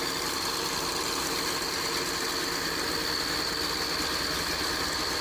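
Engine driving a sand barge's water pump, running steadily, with the hiss of water jets spraying from the hoses onto the sand.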